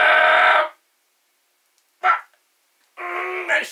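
A man's strained cry of pain, held for almost a second, then a short grunt about two seconds in and a longer groan near the end, as he presses a hot soldering iron through his fingernail.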